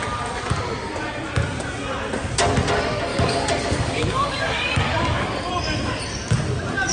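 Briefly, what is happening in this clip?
Basketball game play in a gym: a basketball bouncing repeatedly on the court, with players' and spectators' voices echoing in the hall. Several brief high-pitched tones sound through it.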